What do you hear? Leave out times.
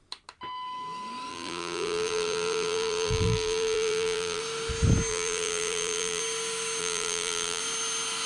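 SilverCrest Shaz 22.2 C3 cordless stick vacuum starting up in eco mode.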